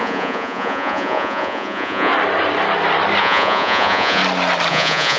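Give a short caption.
Twin-engined propeller aircraft making a low flypast.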